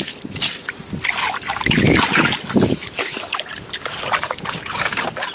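Rubber boots wading through shallow water on a sandy beach, sloshing and splashing in an irregular series of steps.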